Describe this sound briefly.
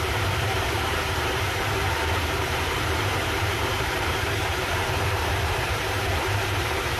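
Finolex wall fan running at a steady speed: a constant whir of air off the blades over a low motor hum.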